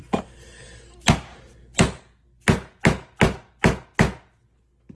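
Mallet strikes on an airsoft gearbox shell, knocking out its bushings: about nine sharp knocks, coming faster in the second half at roughly three a second.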